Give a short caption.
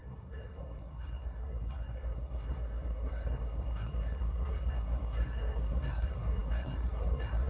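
Union Pacific diesel locomotives pulling an intermodal train close by as it gets moving.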